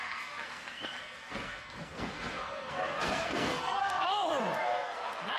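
Several heavy thuds of wrestlers' bodies hitting the ring and floor, between about one and a half and three and a half seconds in, with crowd members shouting. The loudest shouts come near the end.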